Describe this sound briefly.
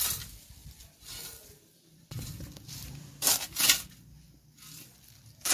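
A metal spade digging into dry soil.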